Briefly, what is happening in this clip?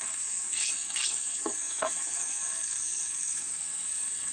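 Steady high-pitched insect chorus.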